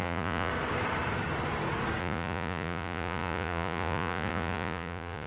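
Minibus driving fast on a highway: a steady rush of engine and road noise, easing slightly near the end.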